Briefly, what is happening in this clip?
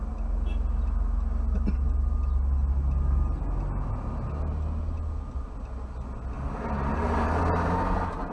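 City traffic heard from inside a car's cabin.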